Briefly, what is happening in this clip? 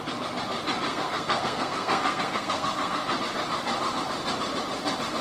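Heritage railway train approaching unseen behind trees: a steady running noise.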